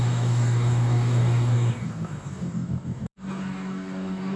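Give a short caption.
Supercharged Rotax 300 hp engine of a small jet boat running hard at speed, its note climbing steadily with a high whine above it.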